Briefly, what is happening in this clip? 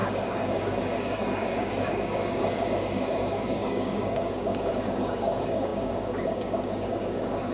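Aquarium equipment running: a steady low hum with a constant rushing noise over it.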